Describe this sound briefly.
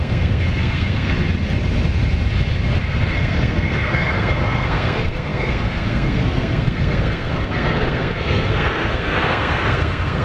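Boeing 777-200 jet engines running at taxi power.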